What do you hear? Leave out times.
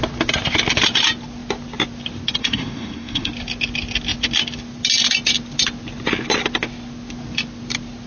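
Irregular metallic clicks, clinks and clatter from an outdoor air-conditioner disconnect box being taken apart by hand: the sheet-metal lid and the internal disconnect block are lifted out and handled on the bench.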